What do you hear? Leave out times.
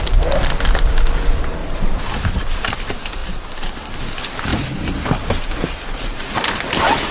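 Rustling, crinkling and light clicks of padded, foil-backed window shades being handled and pressed into a van's window frames.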